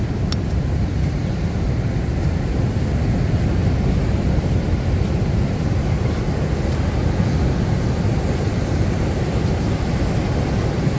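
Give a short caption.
Ocean surf breaking on a sandy beach: a steady, low roar without pauses.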